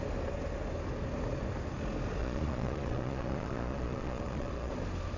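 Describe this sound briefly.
BMW R1250 GS Adventure's 1254 cc boxer-twin engine running steadily under way on a dirt track, mixed with a continuous rush of wind and riding noise.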